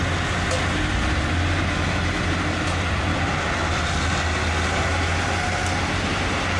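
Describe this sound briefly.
Heavy earthmoving machinery's diesel engine running steadily under work.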